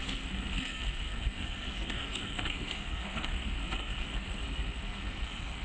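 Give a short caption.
Steam-hauled train of passenger coaches rolling past, with a steady rumble and occasional clicks of wheels over rail joints.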